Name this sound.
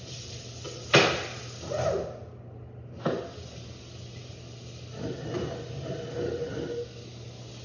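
faucet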